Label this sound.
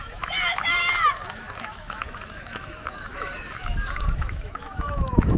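crowd voices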